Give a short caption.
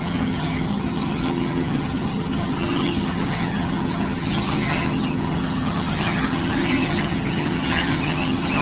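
Radio-controlled 4WD race cars running laps on a track: scattered brief whines and tyre scrabbles come and go over a steady low hum.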